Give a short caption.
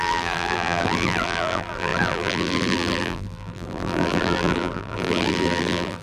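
Motorcycle engine revving hard on a rough trail climb.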